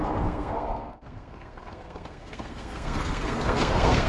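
Wind on the microphone and tyre rumble from a Himiway Zebra fat-tire e-bike riding along a road. The sound cuts off abruptly a little over a second in, comes back quieter and builds up again as the bike rolls through grass.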